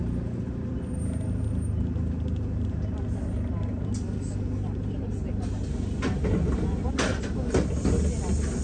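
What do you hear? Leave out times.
Inside a diesel single-deck bus (Alexander Dennis Enviro200): the engine drones steadily with cabin rattles and knocks.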